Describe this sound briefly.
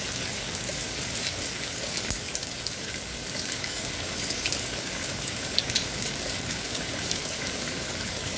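Steady hurricane rain falling, with many sharp drop clicks throughout.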